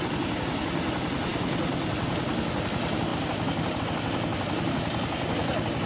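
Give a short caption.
Powered paddy threshing machine running steadily, its spiked drum beating the grain out of rice bundles fed in by hand: a loud, dense mechanical clatter over a low hum.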